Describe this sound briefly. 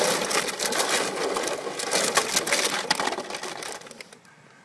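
Empty plastic water bottles and a plastic jug crackling and crunching as a Belgian Malinois puppy scrambles among them and bites at the jug.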